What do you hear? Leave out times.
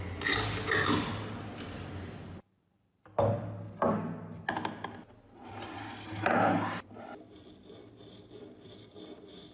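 Stiff handheld brush scrubbing a wet, rusty iron padlock.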